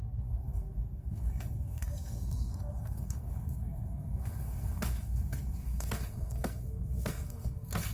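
A machete blade chopping into wood: about six sharp, separate knocks between about halfway in and near the end, over a steady low rumble.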